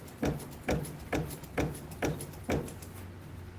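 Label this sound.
bat rolling machine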